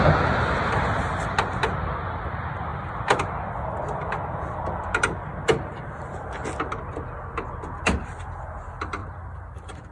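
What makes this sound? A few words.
screwdriver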